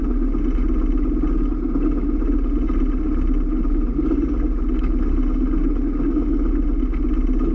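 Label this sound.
boat engine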